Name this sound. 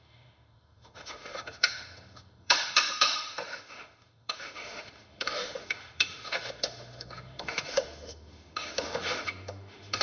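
steel parts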